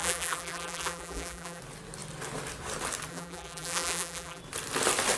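Paper stuffing crinkling and rustling as it is pulled out of a handbag, in several bursts, loudest near the end.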